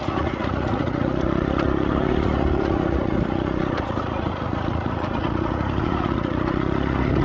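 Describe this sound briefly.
Engine-driven wheat threshing machine running, a steady mechanical drone with clatter.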